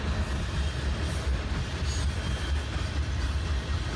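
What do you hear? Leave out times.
Freight cars of a manifest train rolling past.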